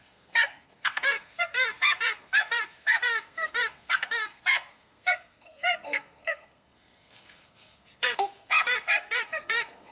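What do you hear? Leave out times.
Sophie la Girafe, a natural-rubber giraffe teething toy, squeaking over and over as it is squeezed, in quick runs of short squeaks broken by brief pauses.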